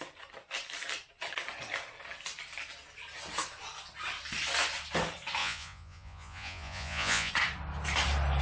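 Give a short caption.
Hardware being handled while a cart's wheels are fitted: the plastic parts bag rustling, and small metal clips and parts clicking and clinking.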